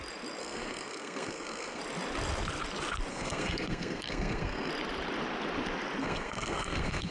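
Shallow, fast river running over stones as a steady rush, with a few scattered clicks partway through and near the end.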